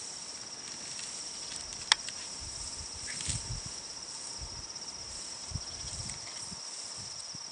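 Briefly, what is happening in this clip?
Steady high-pitched insect chirring with a fine pulsing texture.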